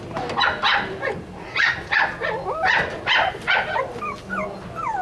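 Maltese x Shih-tzu puppies yapping: about seven short, high yips in the first four seconds, with thin wavering whimpers between and after them.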